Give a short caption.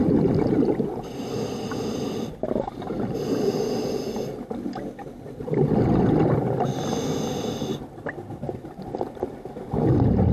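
Scuba diver breathing through a regulator underwater.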